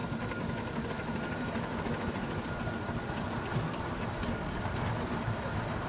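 Romulus-type miniature steam locomotive running along the track, with wheel and rail clatter and faint regular clicks. A thin steady whistle tone sits over it and drops out about three and a half seconds in; the driver takes it for a slightly leaking whistle valve.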